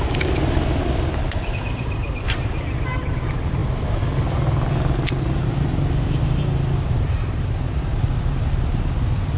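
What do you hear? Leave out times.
Steady low outdoor rumble with three sharp clicks.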